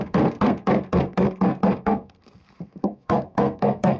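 Small hammer tapping a replacement heel tip into the heel of a high-heeled shoe: quick sharp strikes, three or four a second, stopping for about a second halfway through and then starting again.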